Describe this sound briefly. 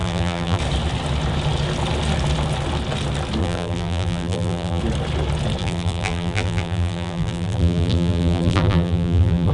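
Beaten egg batter sizzling steadily on a hot griddle pan over a gas burner, over a steady low hum.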